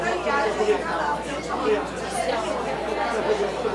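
Indistinct background chatter: people talking among themselves in a meeting room, with no single clear voice.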